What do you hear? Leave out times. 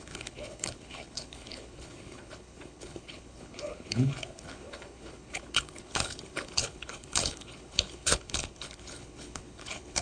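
Close-up chewing of salt-grilled whiteleg shrimp: a dense run of small sharp crunches and clicks as the shrimp is bitten and chewed.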